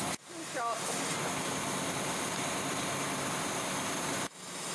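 Steady running noise of a truck-mounted crane's diesel engine during a lift, with a brief voice about a second in. The sound cuts off abruptly twice, at about one second and again near the end.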